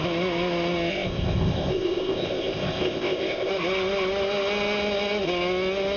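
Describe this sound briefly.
A two-stroke racing kart engine at full race pace, heard from on board.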